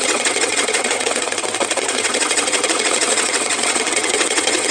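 Wire balloon whisks beating by hand against metal: egg whites being whipped in a stainless steel bowl, with a second whisk working in a metal saucepan. A fast, even clatter of wires striking the bowl, many strokes a second.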